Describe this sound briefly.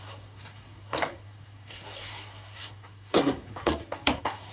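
Several sharp slaps and knocks from making large rumali roti, with dough being handled and a wooden stick working on a big domed griddle.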